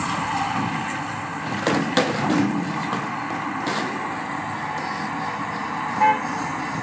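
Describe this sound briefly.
Urban traffic noise: a steady rumble and hiss of vehicles.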